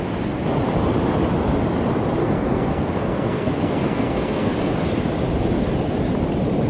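Steady rumble of surf breaking along a sandy beach, mixed with wind buffeting the microphone.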